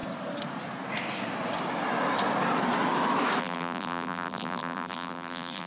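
A vehicle passing along the street: a rushing noise that swells to its loudest about two and a half to three and a half seconds in, then fades. Scattered light clicks and rattles sound close by.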